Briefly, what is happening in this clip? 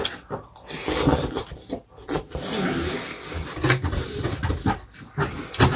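Close-up eating sounds: chewing and wet mouth noises over vermicelli noodles, with breathing and irregular clicks of a plastic fork in a foam takeout box.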